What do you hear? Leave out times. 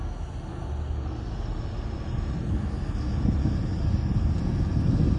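Interior ride noise of an MSRTC state-transport bus under way.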